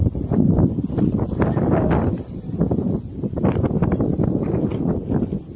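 Wind buffeting a phone's microphone outdoors, a loud irregular low rumble, with scattered clicks and knocks of handling or footsteps throughout.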